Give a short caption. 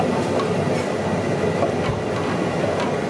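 Steady roar of a gas burner flame under a large steel pot, with a few faint knocks as giant triton's trumpet shells are shifted in the water.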